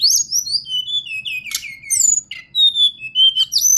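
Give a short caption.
Hill blue flycatcher (Cyornis whitei) singing.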